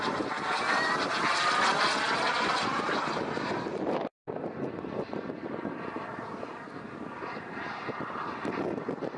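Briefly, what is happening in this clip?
Radio-controlled model jet's K-180G2 turbine, a steady jet rush and whine as the plane flies overhead.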